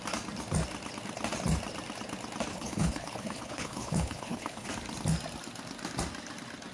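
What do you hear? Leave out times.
Small model engine running.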